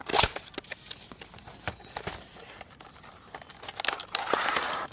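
Cardboard box being pried open by hand: a sharp rip of the flap about half a second in, scattered clicks and scrapes, then a louder rustle of the packaging near the end.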